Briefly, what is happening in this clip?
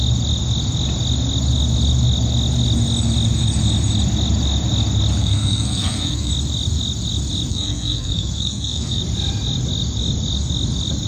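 Steady chorus of insects singing a high pulsing trill.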